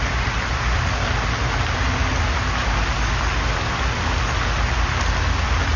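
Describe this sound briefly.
Steady splashing hiss of a pond fountain spraying water.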